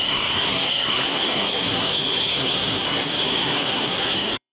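Large forging hammer and its forge-shop machinery running: a loud, steady mechanical din with a high whine over it. It cuts off abruptly near the end.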